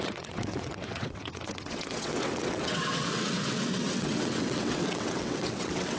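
A bag of hickory wood pellets crinkling as it is handled, then, from a little over one and a half seconds in, a steady pour of pellets rattling down into the metal hopper of a Cookshack Fast Eddy FEC100 pellet smoker.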